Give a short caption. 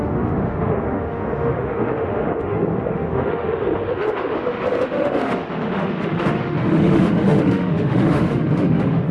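F-15J fighter's twin jet engines running loud and steady, a dense rushing noise with no breaks.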